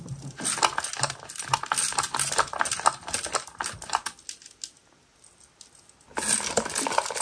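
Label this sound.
water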